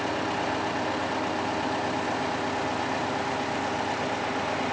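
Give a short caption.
Liebherr LTM 1220-5.2 mobile crane's diesel engine idling steadily.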